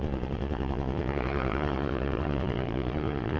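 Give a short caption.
Bell 205 helicopter hovering low, its two-blade main rotor chopping in a steady, rapid beat over its turbine engine.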